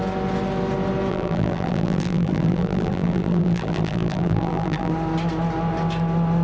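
A Nissan March race car's engine running hard under racing load, heard from inside the cabin. The engine note holds steady, wavers and changes about two seconds in, then settles into a steady note again.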